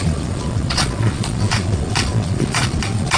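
Sharp little clicks of the PEEP relief valve being screwed onto the fitting of an AutoVent 3000 ventilator, a few scattered at first and then coming faster, a few a second, near the end.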